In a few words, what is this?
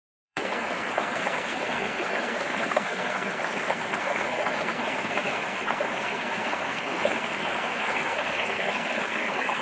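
stream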